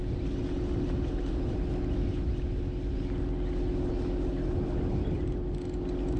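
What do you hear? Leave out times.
A boat's engine runs at a steady drone with a constant low hum.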